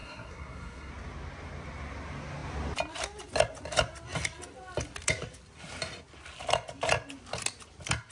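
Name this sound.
dishes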